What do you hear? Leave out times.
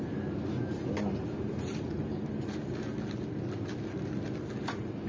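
Steady low rushing from a pot heating on the stove under an aluminium steamer tray.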